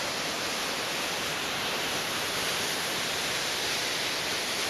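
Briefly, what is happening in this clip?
Steady rush of a waterfall and its cascading creek.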